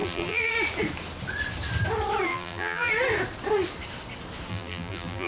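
Pomeranian puppies yipping and whining while play-fighting, a string of short high-pitched calls that bend up and down in pitch.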